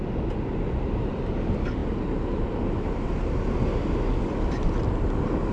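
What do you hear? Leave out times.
Steady wind noise on the microphone over water lapping at a small boat's hull, with a few light ticks scattered through it.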